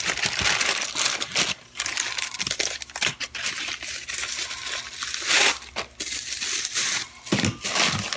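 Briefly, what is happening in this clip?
Plastic packaging bags and foam wrapping crinkling and rustling as they are handled.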